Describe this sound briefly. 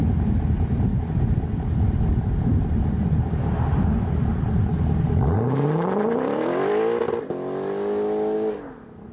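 Lexus RC F's 5.0-litre V8 through a Fi Exhaust valvetronic catback, idling steadily.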